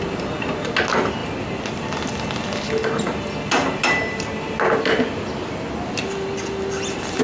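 Motorcycle rear brake caliper being worked by hand against the disc rotor and its mounting perch: about five scattered metallic clinks and knocks, two close together near the middle with a short metallic ring.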